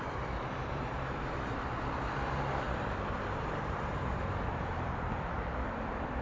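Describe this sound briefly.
Busy street traffic: a continuous wash of passing cars with a low rumble, swelling and easing gently.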